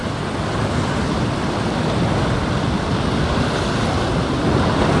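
Steady rush of sea surf, with wind on the microphone.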